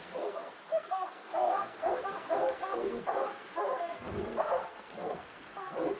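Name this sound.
dog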